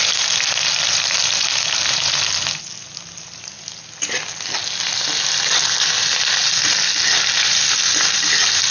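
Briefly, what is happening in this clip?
Hot oil crackling and spitting in a wok, with scattered sharp pops.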